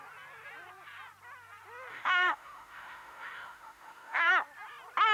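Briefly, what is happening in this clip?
A single lesser black-backed gull calling close up, four loud calls with the last two close together, over a busy background of many gulls calling in the colony.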